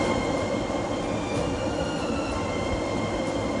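A steady rumbling, rushing noise with a few thin, steady high whines over it. It cuts in and cuts off abruptly.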